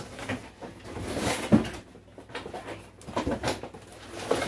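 Cardboard rustling, scraping and knocking as a boxed stand mixer is wrestled out of its shipping carton, with a sharp thump a little under two seconds in.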